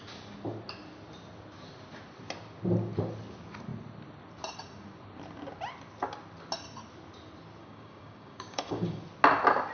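Ceramic bowls and metal serving spoons clinking and knocking as dishes of food are set out on a table. The sharp clinks are scattered, with the loudest clatter about eight and a half to nine and a half seconds in.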